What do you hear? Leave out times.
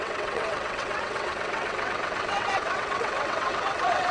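A farm tractor's engine running steadily close by as it pulls a loaded trailer.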